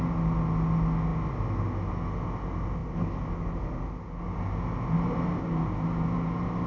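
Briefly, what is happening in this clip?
Semi truck's diesel engine running at low speed, heard from inside the cab as a steady low drone.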